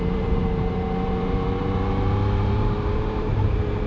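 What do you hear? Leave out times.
Motorcycle engine running at cruising speed under a steady rush of wind, its pitch dipping and rising a little with the throttle.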